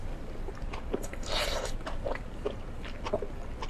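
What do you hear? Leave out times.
Close-miked biting and chewing of braised pork large intestine: wet mouth sounds with scattered sharp clicks and a few louder bites.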